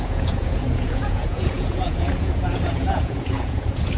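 Wind buffeting the microphone in a low, uneven rumble, with faint voices of passers-by in the background.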